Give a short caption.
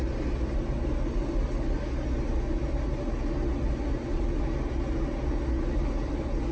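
Steady low background noise with no distinct events.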